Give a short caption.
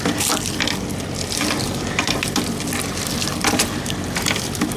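Small fishing boat's engine running steadily, with scattered clicks and knocks over it.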